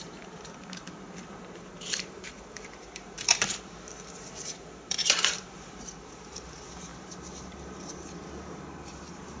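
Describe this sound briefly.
Hands opening a mobile phone and taking out its SIM card.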